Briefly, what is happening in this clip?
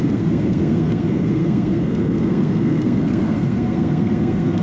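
Steady drone inside the cabin of a Boeing 737-800: its CFM56 jet engines and air rushing past the fuselage, with faint thin tones coming and going.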